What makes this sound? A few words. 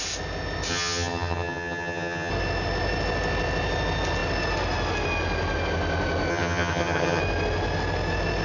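diesel locomotive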